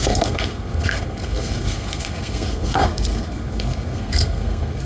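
Tarot cards being handled and laid down on a table: a few light taps and clicks, with one sharper tap about three seconds in.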